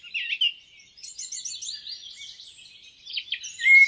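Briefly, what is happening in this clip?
Songbirds chirping and singing in busy bursts of quick, high, overlapping calls and trills, with short pauses between.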